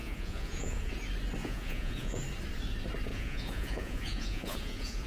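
Footsteps on stone paving, short sharp steps about every half second, over a steady low rumble, with occasional bird chirps.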